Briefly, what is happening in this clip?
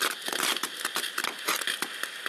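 Ground fountain firework spraying sparks.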